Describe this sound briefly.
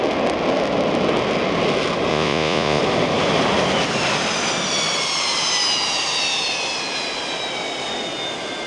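Boeing 727's three JT8D turbofan engines.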